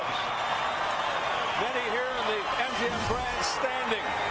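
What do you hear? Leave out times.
Boxing arena crowd shouting and cheering, many voices at once, with scattered knocks.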